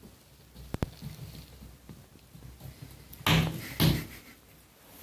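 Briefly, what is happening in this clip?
Hollow bumps and knocks in a bathtub.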